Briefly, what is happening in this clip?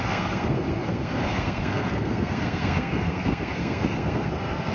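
John Deere 7750 self-propelled forage harvester working, chopping grass and blowing it into a trailer towed alongside by a tractor: a steady mechanical drone from the engine and cutting gear.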